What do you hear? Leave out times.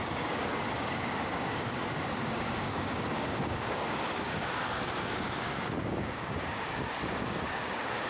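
Freight train locomotive horn sounded as a greeting.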